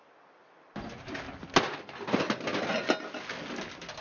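Clattering and knocking begin about a second in, with one sharp crack, the loudest sound, a little under two seconds in, followed by a few lighter knocks.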